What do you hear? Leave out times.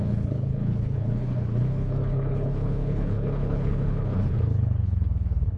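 Polaris RZR side-by-side's engine running on a gravel trail.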